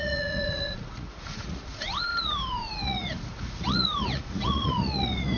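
Metal detector sounding its target tone about four times as the coil is swept over a buried target, each tone jumping up and then sliding down in pitch. The detector is reading the target as worthless junk.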